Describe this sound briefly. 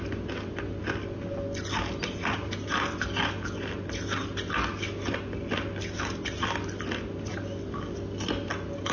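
Frozen matcha ice cubes crunched between the teeth.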